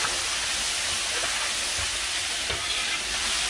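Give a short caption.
Large chunks of fat-tailed sheep (dumba) mutton dropped into hot ghee in a big wok and sizzling hard. The sizzle starts suddenly as the meat goes in and stays steady. A long metal ladle stirs the meat.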